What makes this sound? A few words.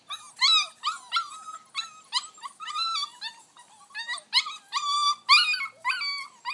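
puppy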